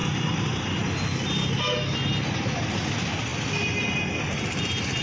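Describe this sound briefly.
Slow, dense road traffic of auto-rickshaws, motorbikes and cars: engines running steadily, with short horn toots a few times.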